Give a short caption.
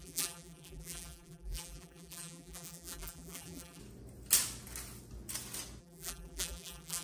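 Rapid, irregular clicking and tapping of cats' claws and paws on a hardwood floor as they scramble, pounce and land while chasing a toy.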